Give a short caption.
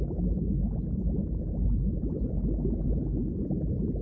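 Underwater ambience: a steady, low, muffled water noise with nothing high in it and no distinct events.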